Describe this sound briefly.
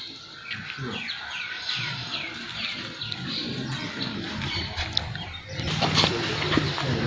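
Birds chirping.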